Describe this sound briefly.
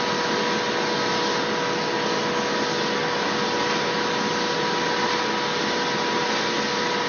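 A machine running steadily with a constant whine over a noisy hiss.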